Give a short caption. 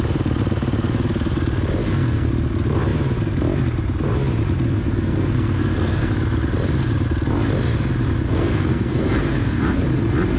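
Motocross motorcycle engines running and revving.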